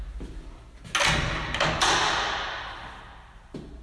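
A restroom stall door pushed open, banging twice: a first knock about a second in, then a louder bang about 2 s in that echoes and fades in the tiled room.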